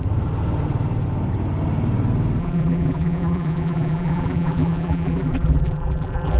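A small boat's outboard motor running steadily with a low, rapidly pulsing hum, as the boat eases up to a downed duck to pick it up.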